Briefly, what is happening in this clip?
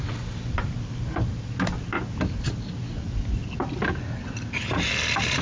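Scattered light clicks and knocks of small drinking glasses, chopsticks, bowls and a ladle being handled and set down on a wooden deck.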